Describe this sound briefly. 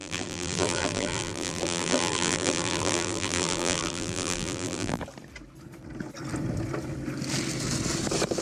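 Water rushing and splashing.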